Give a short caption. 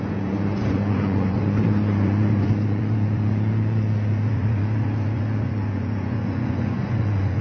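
Steady drone of a car travelling at highway speed, heard from inside the cabin.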